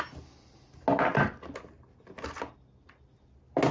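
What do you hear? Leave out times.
Scattered sharp clicks, knocks and clatters, about a dozen.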